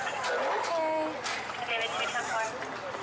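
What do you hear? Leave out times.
Several people talking over one another, with no single voice standing out, mixed with scattered handling clicks and knocks.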